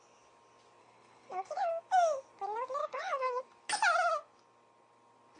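A young girl giggling and squealing in a quick run of short, high-pitched bursts that slide up and down in pitch, starting about one and a half seconds in and stopping near the middle.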